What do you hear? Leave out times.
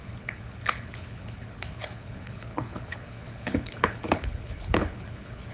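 Thick yellow topoki slime being squeezed, stretched and pressed by hand, making irregular sticky pops and clicks.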